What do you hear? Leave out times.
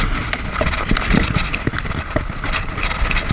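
Mountain bike ridden fast over a dirt singletrack trail, heard from a camera riding on the bike: tyre noise on dirt with the bike rattling and knocking over bumps.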